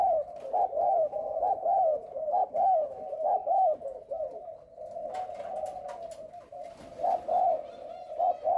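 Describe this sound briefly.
Caged spotted doves cooing.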